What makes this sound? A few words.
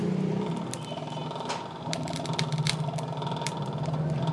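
machine hum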